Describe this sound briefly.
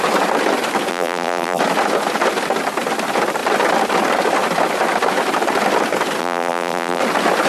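Heavy rain falling on a corrugated tin roof: a dense, steady patter of countless small drop hits that holds even throughout.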